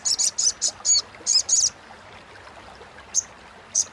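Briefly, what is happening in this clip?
Sunbird (sogok ontong) chattering: rapid runs of sharp, high chips, with two long dense runs and short clusters and single chips between them.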